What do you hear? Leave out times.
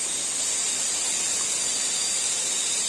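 Night forest insects chirring.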